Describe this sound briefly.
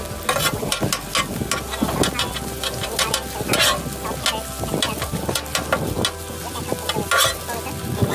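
A metal spatula scraping and clacking on the steel top of a Blackstone 22-inch griddle as it turns and chops fried rice with egg, the food sizzling underneath. The strokes come in quick, irregular runs of sharp clacks.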